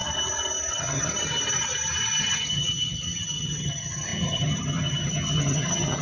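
Steady high-pitched drone of insects such as cicadas or crickets, with a low, uneven rumble beneath.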